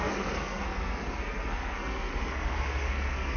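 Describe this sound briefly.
Cistern flush of a Kimware squat toilet with a twisted pipe.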